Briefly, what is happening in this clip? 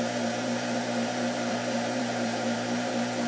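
Bench grinder coming up to speed and running with a steady hum.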